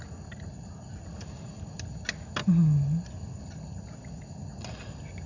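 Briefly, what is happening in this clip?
Crickets chirring steadily at a high pitch.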